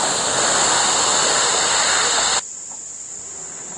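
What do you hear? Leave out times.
Rushing river water as a Suzuki Jimny 4x4 wades through a creek crossing. After a sudden cut, the Jimny splashes through a muddy puddle while insects buzz in a steady high drone.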